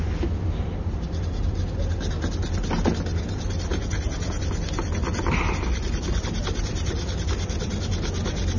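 Toothbrush bristles scrubbing an induction cooker's circuit board clean, a steady scratchy rubbing that runs on throughout.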